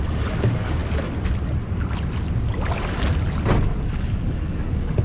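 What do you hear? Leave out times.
Wind buffeting the microphone over open ocean swell, with water sloshing and slapping close to the lens and a few sharper splashes.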